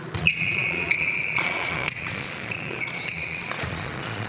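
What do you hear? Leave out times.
Badminton rally on a wooden hall floor: sharp racket strikes on the shuttlecock.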